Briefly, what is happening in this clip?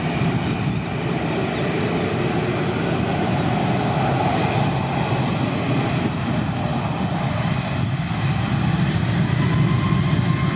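Airbus A330neo's Rolls-Royce Trent 7000 jet engines running at low power on the ground: a steady rumble under a high engine whine.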